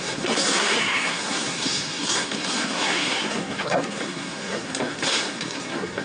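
Open-end wrench and metal hose clamps clinking and scraping while a clamp on an engine hose is tightened: a scattered series of short metallic clicks and knocks.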